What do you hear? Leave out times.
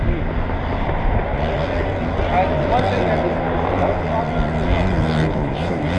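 Big hillclimb motorcycle engine on nitro fuel, running hard up a steep climb, its revs rising and falling as it goes.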